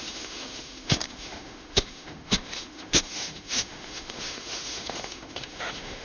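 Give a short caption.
Shovel blade chopping and scraping into forest soil and dry leaf litter while digging out a metal-detector signal. It is a string of sharp, irregular strikes with leaves crackling in between.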